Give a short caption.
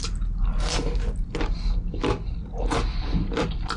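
Close-miked eating sounds: crunchy bites into a pickle and wet chewing of parma ham, with a dense run of sharp crunches and mouth clicks.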